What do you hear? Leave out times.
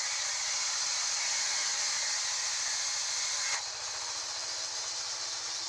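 Sawmill band saw running and cutting lengthwise through a mahogany log, a loud, steady whine-and-rasp of the blade in the wood.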